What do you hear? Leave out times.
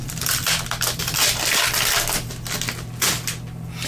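Foil trading-card pack wrapper crinkling and tearing open.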